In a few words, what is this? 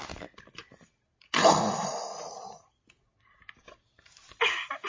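child, toys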